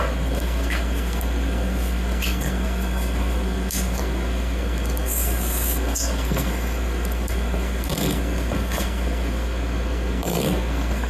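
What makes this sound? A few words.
slime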